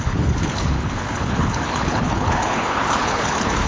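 Wind rumbling on the microphone and bicycle tyres rolling on pavement while riding, a steady rushing noise with a few small rattles and clicks.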